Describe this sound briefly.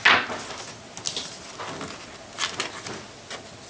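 Sheets of paper and cardstock being handled and rubbed flat by hand on a cutting mat: intermittent rustling and scraping.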